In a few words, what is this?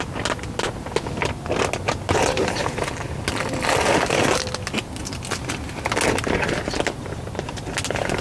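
rustling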